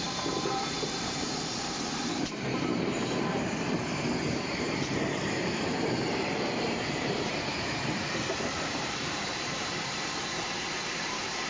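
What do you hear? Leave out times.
LMS 8F 2-8-0 steam locomotive, coupled behind a GWR pannier tank, rolling slowly past at close range: a steady hiss of steam with the sound of the running gear, broken by a few sharp clicks.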